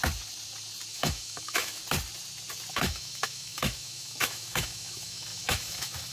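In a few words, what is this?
chopping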